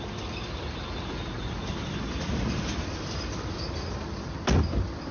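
A car door slammed shut once about four and a half seconds in, a single loud thud, over the steady low rumble of a car idling.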